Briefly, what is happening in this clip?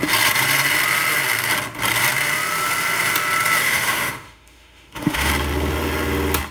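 Hanabishi countertop blender motor running in three bursts.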